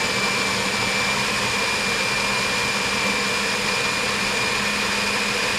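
Countertop blender motor running steadily with a constant high whine, pureeing a chunky marinade of tomatoes, onion, jalapeños, whole lemon and lime pieces and cilantro.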